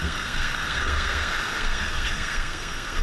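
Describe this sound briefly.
Low rumbles and bumps from a moving camera's microphone, handling and wind noise, over a steady hiss.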